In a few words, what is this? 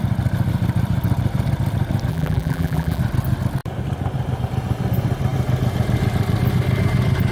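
motorcycle engine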